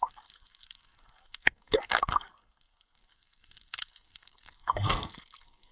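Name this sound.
water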